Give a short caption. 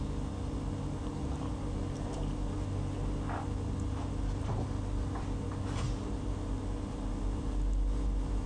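Steady low hum with a few faint clicks and no speech.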